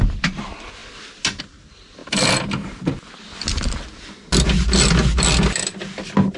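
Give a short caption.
Hand ratchet wrench with an E14 Torx socket clicking in short spells as it loosens the seat-mounting bolts.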